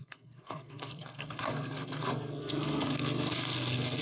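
Clear plastic wrapping crinkling and a cardboard box being handled while a microphone stand is unpacked: a few sharp clicks at first, then steady crinkling from about one and a half seconds in.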